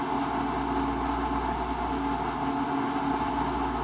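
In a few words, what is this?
hum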